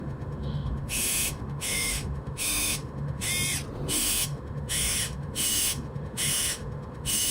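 SG90 micro servo in a 3D-printed rack-and-pinion actuator whirring in ten short bursts, about one every three-quarters of a second. Each whir rises and falls in pitch as the servo turns the plastic pinion and drives the rack back and forth.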